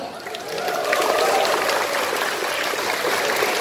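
Audience applauding: an even clapping patter that starts about half a second in and keeps going without a break.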